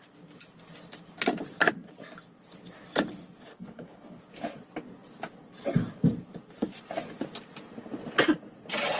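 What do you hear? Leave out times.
Scattered knocks, clicks and scrapes of firewood being handled and laid into a clay cookstove under a metal pot.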